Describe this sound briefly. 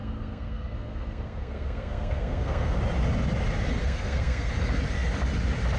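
Dutch electric passenger trains passing on the line alongside.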